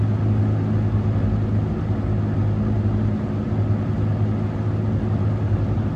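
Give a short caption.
Box fan running: a steady motor hum under the rush of air from the spinning blades.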